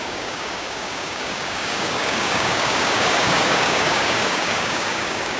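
Steady rushing noise, swelling louder about two seconds in and easing off again near the end.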